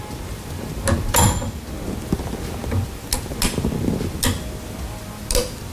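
Sharp metal clicks and clinks, about eight at irregular spacing and the loudest about one and a half seconds in, as a steel barrel nut wrench on a torque wrench is worked onto an AR-15 barrel nut.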